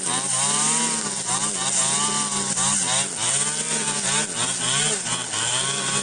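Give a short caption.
Stihl FS 120 brush cutter's small two-stroke engine running under load, its engine speed rising and falling over and over as the cutting head sweeps through tall, dense cogon grass, with a steady hiss of grass being cut.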